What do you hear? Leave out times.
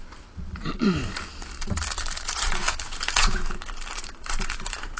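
A foil trading-card pack being torn open.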